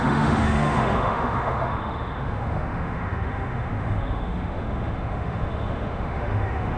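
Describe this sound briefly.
Downtown street traffic.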